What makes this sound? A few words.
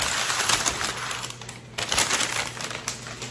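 paper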